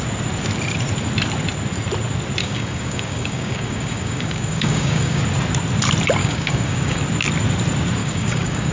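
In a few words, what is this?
insects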